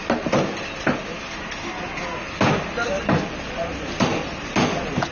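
Butchers' cleavers chopping beef on wooden blocks: about ten sharp, irregularly spaced strikes, with a faint clink of metal. Market voices murmur behind.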